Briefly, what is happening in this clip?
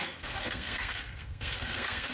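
Cassava root being shredded on a rotary grater, a spinning drum of punched metal: a continuous metallic rasping and scraping thick with small clicks.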